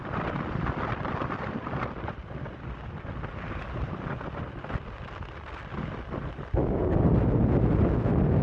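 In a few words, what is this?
wind noise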